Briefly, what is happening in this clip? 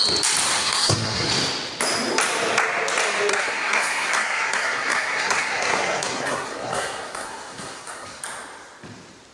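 Table tennis ball clicking off bats and the table in quick rallies, the hits echoing in a large hall, with voices in the background.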